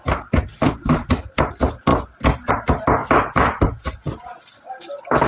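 Garlic being chopped with a knife on a plastic cutting board: quick, even knife strikes about five a second, stopping about four seconds in, then one more knock near the end.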